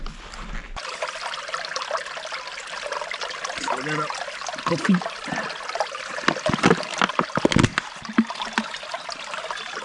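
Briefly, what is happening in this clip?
Small bush creek trickling steadily.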